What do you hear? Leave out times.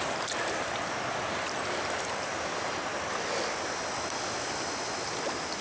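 River water rushing steadily over shallow rocky rapids.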